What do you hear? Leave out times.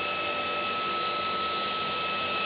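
Steady whirring hum of a small electric blower with a thin, even whine.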